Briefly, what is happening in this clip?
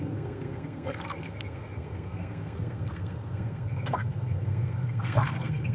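Underwater ambience: a steady low rush of water with scattered sharp clicks.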